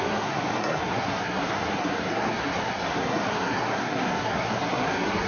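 Steady rushing noise of ocean surf breaking on the beach, mixed with wind on the microphone.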